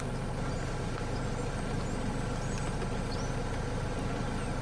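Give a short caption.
Vehicle engine idling steadily.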